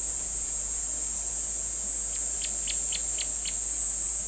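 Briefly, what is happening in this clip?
A steady, high-pitched insect drone that does not let up.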